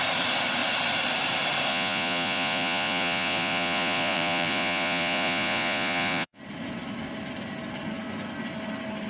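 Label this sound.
jet engine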